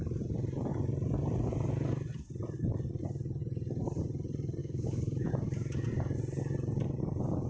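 Vehicle engine running steadily close by, with a brief drop in loudness about two and a half seconds in.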